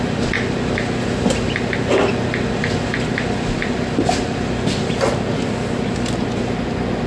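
A hatchling peeping from inside a pipped egg: a run of short, high peeps, about three a second, followed by a few faint clicks, over a steady low hum.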